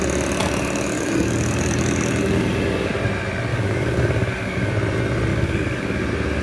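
Electric hand mixer running steadily on its lowest speed, its beaters whirring through thick cheesecake batter, with one light click about half a second in.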